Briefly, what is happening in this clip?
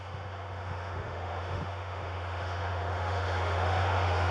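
Caterpillar Challenger MT755B rubber-tracked tractor's diesel engine working under load while pulling a cultivator, with a steady low hum.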